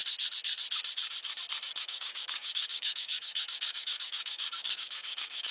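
Hand file scraping across stainless steel trim in quick, evenly repeated strokes, a steady metallic rasping. The file is taking down a high spot left after a dent was hammered out, evening the surface flat.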